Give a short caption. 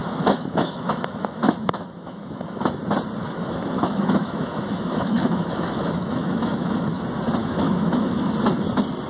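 Narrow-gauge passenger train running on a hill line, heard from inside a coach: a steady low drone with frequent clicks from the wheels on the rails.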